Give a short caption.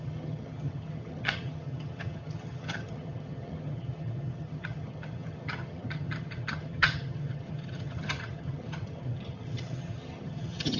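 Small irregular clicks and ticks of a precision screwdriver backing out tiny screws from a RED Epic-X camera body and the screws being handled, over a steady low hum.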